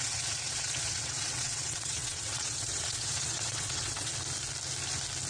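Sliced red onions with whole spices sizzling and crackling steadily in hot oil, freshly added and frying toward golden brown as the base of a curry.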